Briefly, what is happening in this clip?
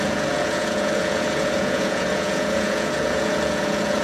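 Wood lathe running steadily with a mallet handle spinning between centres while a rag buffs wax onto it: an unbroken motor hum with a clear steady tone.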